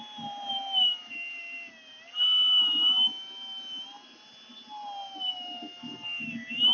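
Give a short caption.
Milwaukee cordless drill spinning a buffing wheel against fresh paint on a steel toy trailer. The motor whine sags and rises as the trigger and pressure change, louder in two stretches, with a rubbing rhythm underneath.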